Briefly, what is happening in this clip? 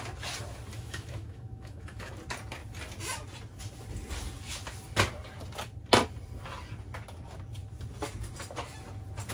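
Handling noise as a vacuum cleaner's hose and power cord are pulled out and untangled.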